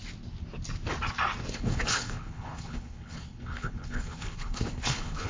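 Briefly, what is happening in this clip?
A Siberian husky and a small bully-breed dog play fighting, with growls, grunts and short yaps.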